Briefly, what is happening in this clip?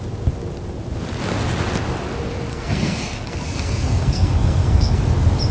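Outdoor ambience at dusk.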